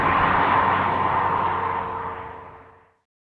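A car driving, its engine and tyre noise with a steady hum fading out over about three seconds, then silence.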